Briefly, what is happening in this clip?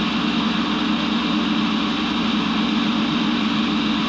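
Monarch 10EE lathe running steadily just after start-up, a constant electric-drive hum with an even mechanical whir.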